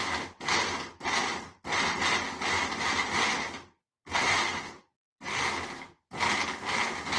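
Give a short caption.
Countertop blender chopping tomatoes, onion and coriander into salsa, run in pulses.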